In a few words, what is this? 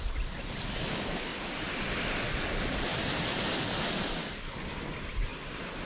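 sea waves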